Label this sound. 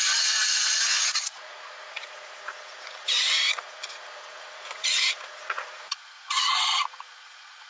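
drill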